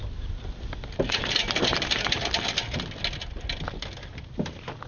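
Tie-out chains and fittings clinking and rattling against an aluminium dog box as hounds are chained onto it. The clatter is densest from about one to three and a half seconds in, over a steady low rumble.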